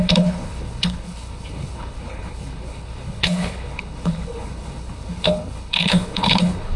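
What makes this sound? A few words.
air rifle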